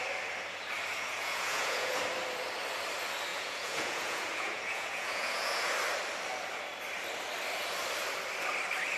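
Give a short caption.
Brushless electric motors of 1/8-scale off-road RC buggies, Tekno EB48s among them, whining up and down in pitch with the throttle over the hiss of tyres on dirt.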